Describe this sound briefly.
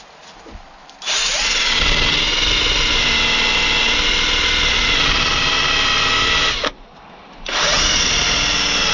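Cordless drill spinning a 180-grit sanding disc on a backing pad against the curb-damaged edge of an alloy wheel rim. Its motor whines steadily in four runs.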